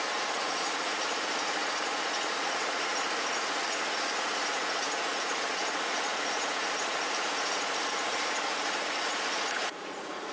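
A bus engine idling steadily, heard close up at its open engine compartment. The sound drops suddenly in level near the end.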